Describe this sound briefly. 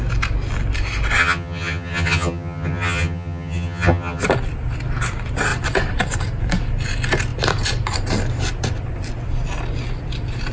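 Small gold stork embroidery scissors snipping white cardstock in many short, irregular cuts, fussy-cutting around a sticker.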